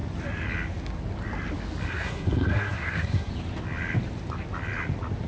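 Mallard ducks quacking in a repeated, uneven series of short calls, over a low rumble that is loudest about two and a half seconds in.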